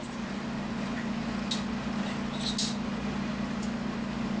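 A steady low hum of background room noise, with a few faint, short clicks scattered through it.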